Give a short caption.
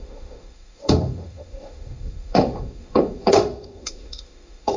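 Steel wrench clinking and knocking on the hydraulic hose fitting of a rotary cutter's lift cylinder.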